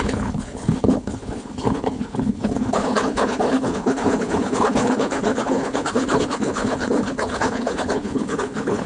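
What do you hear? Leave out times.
Fingers scratching, rubbing and tapping on a cardboard box.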